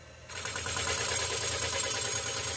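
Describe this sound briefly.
Wood lathe turning a root-burl hollow vessel.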